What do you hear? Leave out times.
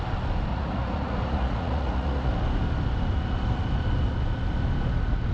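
Motorcycle engine running steadily on the move, under a heavy low wind rumble on the microphone.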